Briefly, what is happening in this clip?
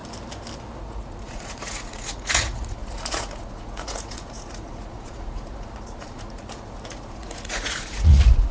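Foil trading-card packs being torn open and crinkled by hand, faintly, in a string of short rips and crackles.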